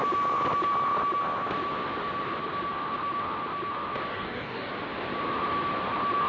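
HF weather fax (WEFAX) signal heard through a Grundig 750 shortwave receiver in upper sideband: a steady tone near 1 kHz over radio hiss. It weakens a little in the middle as the signal fades, then comes back.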